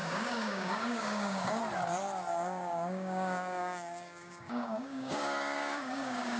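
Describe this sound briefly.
Turbocharged four-cylinder rally car engines at full stage pace, revving up and dropping back again and again through the gears.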